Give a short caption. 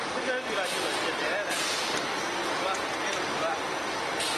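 Croissant production line running: a steady mechanical clatter and hum from the conveyor and rotary dough-cutting rollers, with indistinct voices in the factory.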